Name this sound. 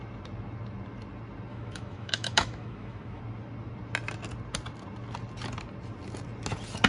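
CD case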